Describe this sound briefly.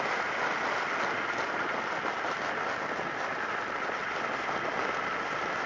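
Steady wind rush and riding noise from a Suzuki SV650S motorcycle cruising, picked up by a helmet-mounted camera, with two steady high whining tones running through it.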